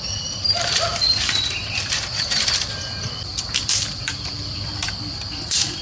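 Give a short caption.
Chopping with a blade.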